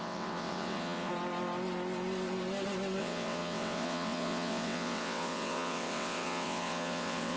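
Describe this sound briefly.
Acura Integra Type R's 1.8-litre VTEC four-cylinder at racing pace, heard from inside the cabin. It is held at high revs.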